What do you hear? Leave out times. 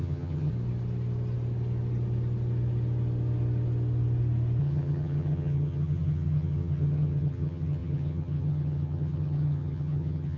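Aquarium pump running with a steady low hum, water moving under it.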